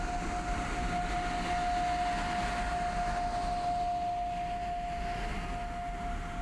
cargo train terminal, Ljubljana - train arrives and stops
a freight train arrives and stops in front of me, producing very heavy low frequencies
(Sony PCM-D50, DPA4060)